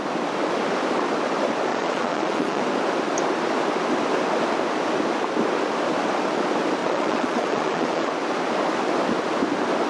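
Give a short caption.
Steady rush of running water, even and unbroken.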